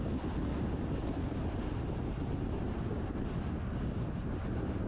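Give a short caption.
Steady road and wind noise from a car driving at speed on asphalt, with a few brief swells as oncoming cars pass.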